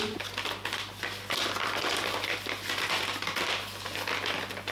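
Paper rustling and crinkling as a paper envelope is handled in the hands, a quick irregular run of small crackles.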